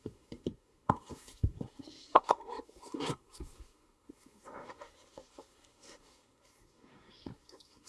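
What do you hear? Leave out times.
Cardboard trading-card boxes and cards being handled by hand: scattered light clicks, taps and scrapes, with a few sharper knocks and brief faint squeaks.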